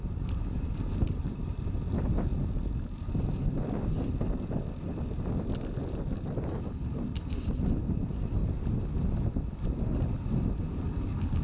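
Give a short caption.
Wind buffeting the microphone of a bicycle-mounted camera while riding along an asphalt street, a dense steady rumble.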